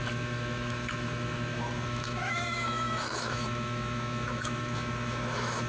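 Mouth and finger sounds of eating rice by hand: a few small clicks and a wet smack about three seconds in, over a steady electrical hum. A brief high rising call is heard about two seconds in.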